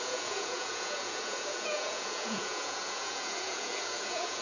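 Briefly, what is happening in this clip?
Handheld electric hair dryer running steadily, blowing air onto long hair.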